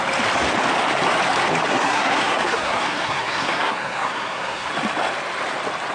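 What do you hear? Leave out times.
Rushing, splashing water.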